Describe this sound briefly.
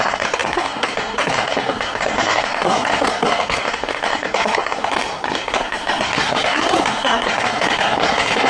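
Firecrackers going off in a rapid, continuous crackle of sharp pops, with louder cracks scattered through.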